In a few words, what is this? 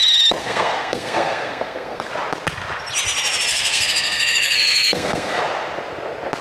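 fireworks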